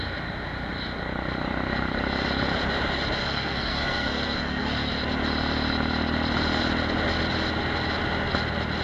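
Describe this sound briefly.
Apollo RX250 supermoto's engine running at road speed under a steady rush of wind and road noise.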